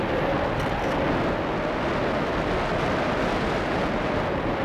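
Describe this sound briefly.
Steady rush of air over a keychain camera's small microphone on an ASW 15 glider in flight, with a faint steady hum under it.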